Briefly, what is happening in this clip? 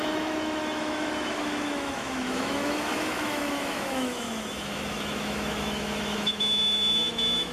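Diesel engines of large John Deere farm tractors running as they drive past in a procession.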